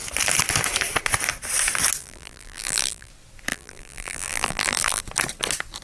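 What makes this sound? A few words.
plastic wrapper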